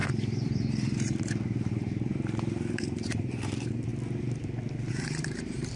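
A steady low motor drone runs throughout, under the small crunching, scraping and clicking of monkeys and a person eating fruit by hand, with one sharp click about three seconds in.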